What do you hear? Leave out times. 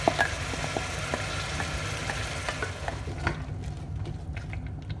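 Vegetables and freshly added ground masala paste sizzling in oil in a pressure cooker pot, with a wooden spoon scraping and clicking against the pot as it stirs.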